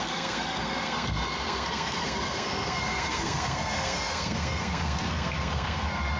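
Neato Botvac D80 robot vacuum running as it drives across a wood floor: a steady whir of its suction fan and brushes with a low hum underneath. A single soft thud about a second in.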